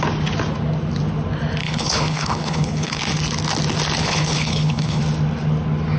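Flash card packaging crinkling and rustling as the pack is opened, with a cluster of sharp crackles and clicks in the middle, over a steady low hum.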